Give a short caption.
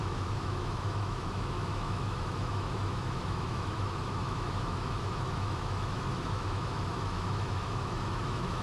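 Steady rush of air around the DG303 glider's cockpit in flight: a loud, even noise, heaviest in the low end.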